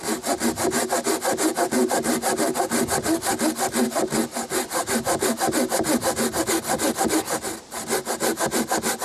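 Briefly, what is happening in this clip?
A folding garden saw, its teeth sharpened on both sides, cutting through a dry log by hand in fast, even back-and-forth strokes.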